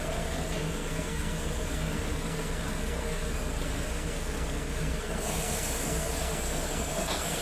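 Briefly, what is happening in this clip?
Steady roar of a commercial kitchen's range hood fan and gas wok burner, with a metal spatula and ladle knocking and scraping in the wok as noodles are stir-fried.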